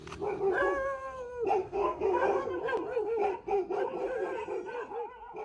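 Dog barking and howling: one long drawn-out call, then a run of quick, wavering yelps that fade toward the end.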